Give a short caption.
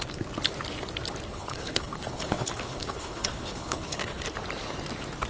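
Several dogs chewing boiled fish, with scattered sharp crunches and clicks as they bite through the pieces.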